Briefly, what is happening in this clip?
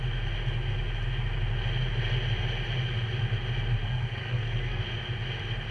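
Steady low rumble of a car's engine and tyres heard from inside the cabin while driving on a wet freeway.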